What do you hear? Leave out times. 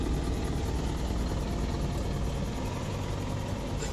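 Isuzu ELF (NPR) 4x4 tanker truck's 190 hp diesel engine idling steadily.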